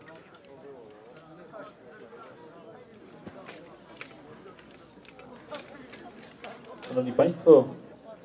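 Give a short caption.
Steel swords clashing and striking plate armour in an armoured duel.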